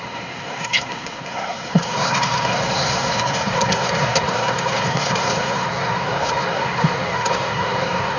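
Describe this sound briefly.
Stiff paper pattern sheets rustling and crinkling as they are handled and walked on by a cat, with a few sharp taps.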